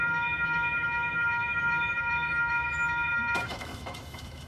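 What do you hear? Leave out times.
Railroad crossing bell ringing with rapid, evenly repeated dings while the crossing gates rise after the train has cleared.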